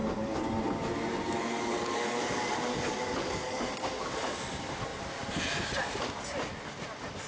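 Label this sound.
electric train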